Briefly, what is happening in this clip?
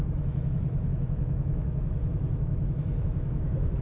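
Semi truck driving at highway speed: a steady low drone of the diesel engine and road noise, holding level without change.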